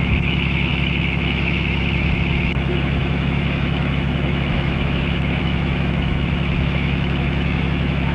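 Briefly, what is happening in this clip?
Steady drone of machinery aboard a cod longlining boat: an engine running evenly.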